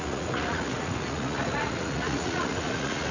the AC unit flapping and grinding over a small patch marked off for the smokers